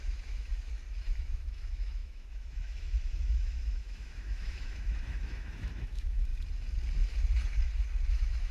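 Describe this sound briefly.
Wind buffeting the microphone in a heavy low rumble, over the hiss and scrape of skis running across snow that swells and fades with the turns.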